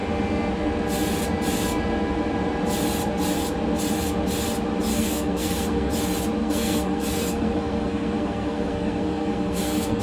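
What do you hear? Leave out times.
Aerosol spray paint can sprayed in short bursts, usually two to four quick puffs in a row with brief pauses between groups, over a steady hum.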